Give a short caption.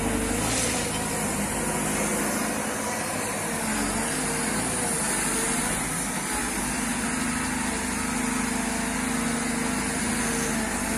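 Excavator-mounted crusher bucket on a Cat 316F running, rock crunching in its jaws and crushed stone pouring out into a steel dump bed with a dense crackle over the diesel engine.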